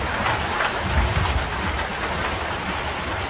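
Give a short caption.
Steady ambience of falling water, a hiss across the range.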